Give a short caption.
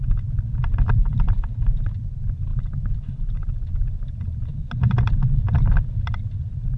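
Vehicle driving over a rough dirt forest road, heard from inside the cabin.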